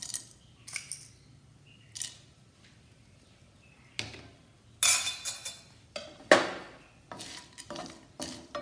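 A steel spoon clinking against the dish and the rim of a nonstick kadai as chana dal is added, then a spatula scraping and stirring peanuts and dal in the pan. Separate clinks and short scrapes, the sharpest knock about two-thirds of the way through.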